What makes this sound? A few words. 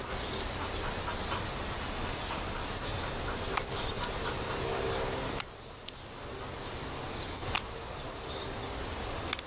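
songbird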